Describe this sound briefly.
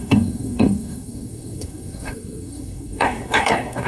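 Metal knocks and clinks as a replacement RV rear shock absorber is handled up against its steel frame mount and its top eye is fitted onto the mounting bolt.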